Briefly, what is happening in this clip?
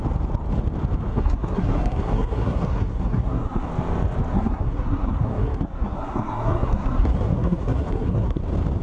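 Subaru BRZ's flat-four engine and tyres, driven hard through an autocross course, under heavy wind buffeting on the microphone.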